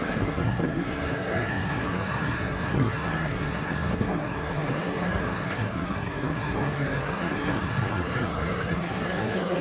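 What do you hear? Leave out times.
Snowmobile engine running under way.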